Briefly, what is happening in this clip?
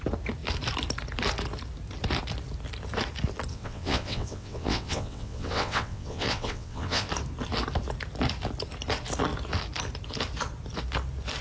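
Close-miked mouth sounds of a person chewing spicy sauced octopus.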